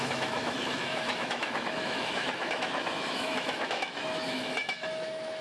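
Passenger train passing at speed over a level crossing, wheels clattering over the rail joints in a loud rush of noise that cuts off about four and a half seconds in as the last coach clears. The crossing's warning signal keeps sounding a steady, repeating tone after the train has gone.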